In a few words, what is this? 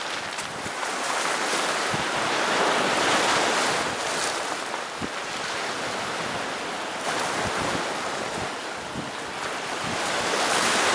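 ocean waves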